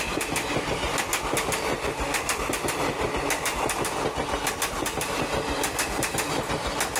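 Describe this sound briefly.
Indian Railways express passenger train, hauled by an electric locomotive, passing close by: a loud, steady rush of the coaches with rapid, irregular clatter of the wheels over the rail joints.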